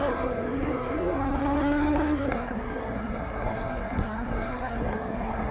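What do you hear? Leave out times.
Steady chirring of insects.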